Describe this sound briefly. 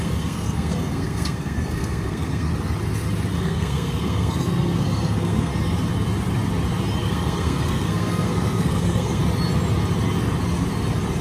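Wirtgen W 120 CF compact cold milling machine at work: a steady, loud drone of its diesel engine and cutting drum as the conveyor loads millings into a dump truck.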